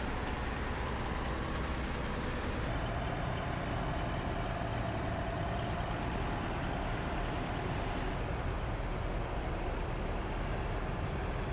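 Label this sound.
tractor engine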